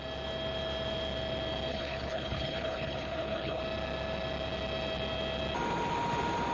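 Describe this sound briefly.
Helicopter cabin noise: a steady turbine whine over a rumble.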